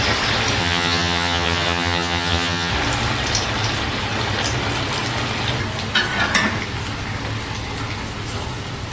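Corn fritter batter deep-frying in hot oil in a wok, a steady, dense sizzle like rain on a surface. A few brief knocks come near the middle, the loudest about six seconds in, as a utensil moves in the pan.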